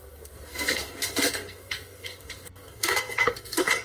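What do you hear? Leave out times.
Kitchen handling noises: scattered clicks and knocks as a plastic blender jar and a cup are picked up and set down on a granite countertop.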